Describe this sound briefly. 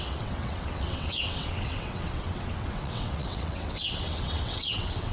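Small songbirds chirping: many short, high calls in quick irregular succession, over a faint steady low rumble.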